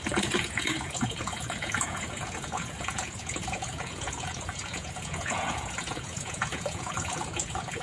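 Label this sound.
rooster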